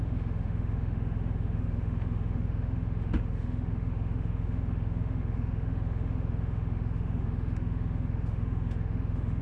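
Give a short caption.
Valtra A93 tractor's diesel engine running at a steady speed.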